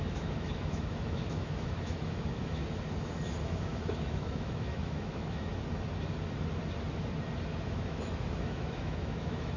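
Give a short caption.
Steady, loud machinery drone of running engine-room machinery, a constant low hum under a broad rushing noise that never changes in level.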